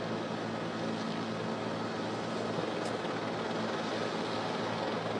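Steady cabin noise of a news helicopter: a constant rushing hum with a few low held engine and rotor tones.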